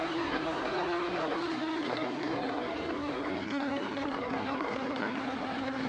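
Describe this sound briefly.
Sport motorcycle engine heard on board at speed under heavy wind rush.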